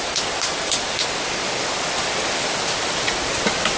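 A quick run of five sharp clicks or taps, about four a second, from objects being handled, then a few fainter clicks near the end, over a faint outdoor rustle.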